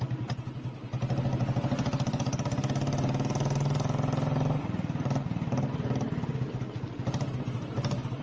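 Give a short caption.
Royal Enfield single-cylinder motorcycle engine running with a rapid, even exhaust beat.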